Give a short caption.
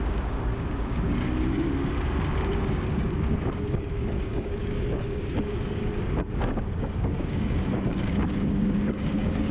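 Wind buffeting the microphone and road rumble from an MS Energy X10 electric scooter riding along a street, with a faint low motor whine that drifts up and down in pitch.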